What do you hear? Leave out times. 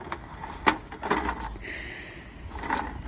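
Scattered clicks and knocks from a plastic toy lawn mower being pushed by a toddler, over a faint low background hum.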